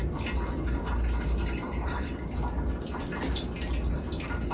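A utensil stirring and turning cooked seasoned rice in a pot: faint irregular scraping and light clicks against the pan, over a low steady hum.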